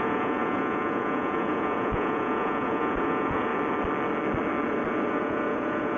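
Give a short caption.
Single-cylinder two-stroke paramotor engine (Vittorazi Moster) running steadily at cruising power in flight, a constant drone.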